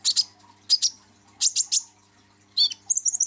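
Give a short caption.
Male kolibri ninja sunbird singing nonstop: fast, high-pitched twittering and chattering phrases with only brief pauses. A faint steady low hum lies underneath.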